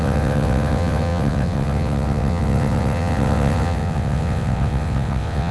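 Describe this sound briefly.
Komatsu bulldozer's diesel engine running steadily.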